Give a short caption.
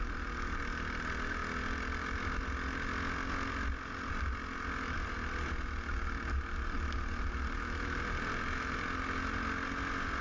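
A racing kart's single-cylinder four-stroke clone engine running hard, heard from onboard.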